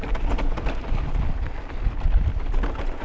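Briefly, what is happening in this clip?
Mountain bike ridden downhill over a rocky, gravelly trail: tyres crunching on loose stones and the bike rattling in a dense, irregular patter of clicks, over a steady low rumble of wind on the microphone.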